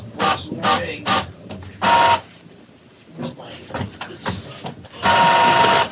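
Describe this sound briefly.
A printer running.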